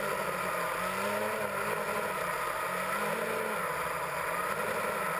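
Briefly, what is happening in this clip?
Multirotor camera drone's motors and propellers whirring steadily.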